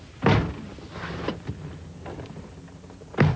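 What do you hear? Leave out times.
Car doors of a taxi being shut.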